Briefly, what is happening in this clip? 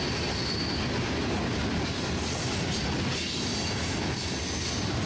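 Coal hopper cars of a freight train rolling past at speed: a steady, loud rumble and clatter of steel wheels on rail, with brief high wheel squeals now and then.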